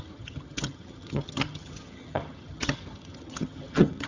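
Hands squeezing and poking a yellow macaroni-and-cheese slime in a plastic tray, giving irregular wet squishes and pops, with the loudest pop near the end.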